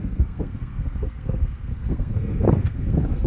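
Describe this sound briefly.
Wind buffeting the phone's microphone: a gusty, uneven rumble.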